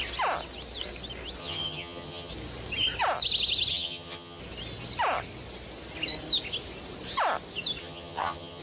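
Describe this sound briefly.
Swamp wildlife sounds: a steady high insect drone.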